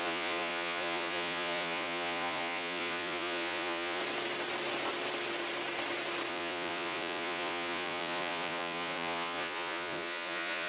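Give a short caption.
Electric hover mower's motor and fan running at high speed.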